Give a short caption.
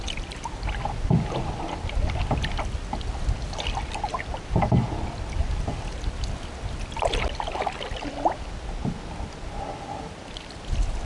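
Canoe paddling.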